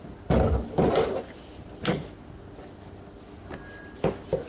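Hard plastic clacks and knocks from a plastic play-dough noodle-maker toy being handled and pressed, several short knocks, the loudest a little after the start and a cluster near the end, with a brief faint squeak just before that cluster.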